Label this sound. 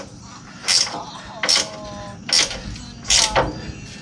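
ratchet wrench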